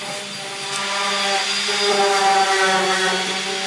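Electric random orbital sander running steadily with a humming motor while sanding the edges of pine timber to round them off.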